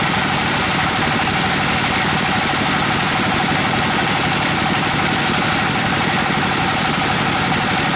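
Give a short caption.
Large sawmill bandsaw running steadily as its blade cuts lengthwise through an Albizia procera (weru) log.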